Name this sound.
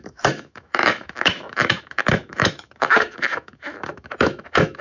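balloon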